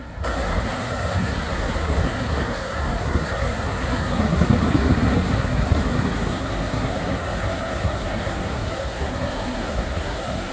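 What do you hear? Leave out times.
Floodwater of the swollen Elbe rushing over and past a submerged ferry landing.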